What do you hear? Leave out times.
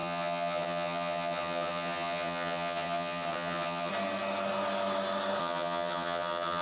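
Small electric screw oil press running steadily while pressing sesame seeds, its motor and screw giving a constant hum, with a few faint clicks.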